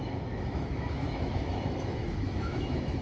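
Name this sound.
freight train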